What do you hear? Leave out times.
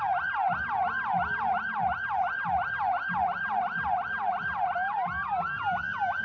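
Several vehicle sirens sounding together.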